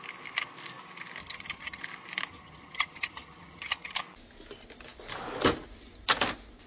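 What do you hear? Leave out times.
Small glass contact-lens vials with plastic caps clicking and clinking against each other as they are picked up and set back down in a drawer tray.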